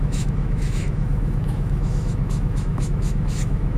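Blue chisel-tip highlighter scrubbing across grey card in short, irregular scratchy strokes, several a second, as it colours in a drawing. A steady low hum runs underneath.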